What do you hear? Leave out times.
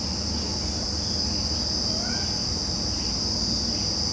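A steady, high-pitched insect trill, continuous and unchanging, over a faint low hum.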